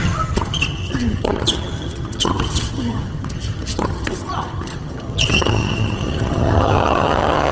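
A deep whooshing boom as a graphic sting, then a tennis rally: sharp strikes of racket strings on a tennis ball, about one a second, ringing in a large arena. In the last second the crowd noise swells.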